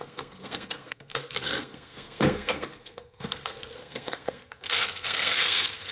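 Cardboard shipping box being opened by hand: the packing tape slit and the flaps rustled open, with a sharp knock about two seconds in. Near the end, tissue-paper wrapping crinkles for about a second.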